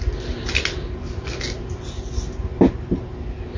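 Hand pepper grinder cracking black peppercorns in a few short scratchy bursts, then a sharp knock about two and a half seconds in, followed by a lighter one.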